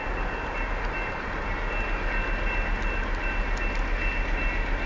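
Diesel freight train approaching: a steady low engine rumble with a thin steady high whine, and a rhythmic pulsing of about four a second that sets in about two seconds in.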